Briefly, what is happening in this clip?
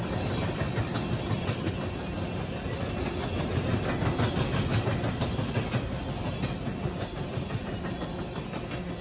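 Empty coal hopper cars of a freight train rolling past, a steady rumble of wheels on rail with clickety-clack over the rail joints.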